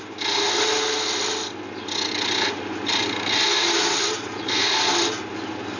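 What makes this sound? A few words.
wood lathe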